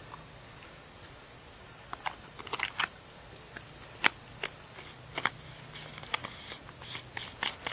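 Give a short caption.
Steady high-pitched drone of insects.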